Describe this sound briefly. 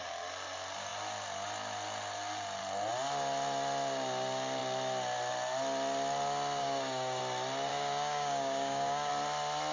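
Ogawa two-stroke petrol chainsaw idling with a few short blips of the throttle.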